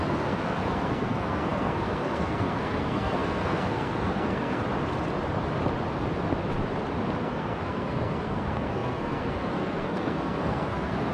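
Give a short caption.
A fast mountain stream rushing over rocks in steady riffles and small rapids.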